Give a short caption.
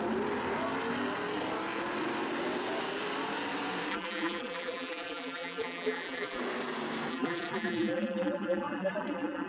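A field of racing stock cars running hard on an oval. The engine pitch rises and falls again and again as the cars lift and power through the turns and down the straights.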